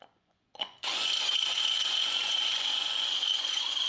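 Cordless drill with a step bit boring out a hole in a steel plate, its motor whining at a steady pitch. It stops at the start, gives a short burst just under a second in, then runs on steadily. The hole is being opened up so a thicker leaf spring pack will fit through the plate.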